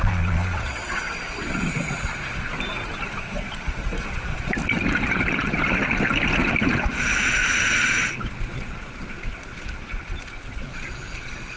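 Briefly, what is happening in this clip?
Scuba regulator breathing heard underwater: hissing inhalations through the demand valve and louder bubbling exhalations, about two full breaths over a steady watery hiss.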